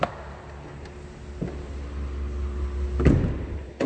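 Pickup truck cab door latch and handling noise: a sharp click about a quarter second in, a low rumble of movement, then a louder clack near the end as the crew cab's rear door is opened.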